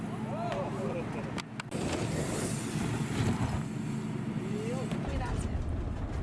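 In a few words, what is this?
van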